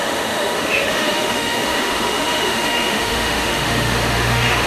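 Steady whirring hiss, with a low hum coming in about three seconds in, and a few short high chirps from a caged red-whiskered bulbul.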